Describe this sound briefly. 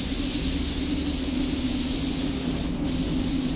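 Gravity-feed compressed-air spray gun hissing in bursts as the trigger is pulled and released: a run of short bursts, a pause.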